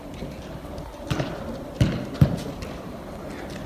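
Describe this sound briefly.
A football being kicked and bouncing on artificial turf.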